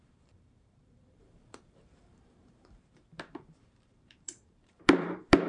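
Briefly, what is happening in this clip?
Small clicks of brass rivets and strap hardware being handled and fitted to a leather strap.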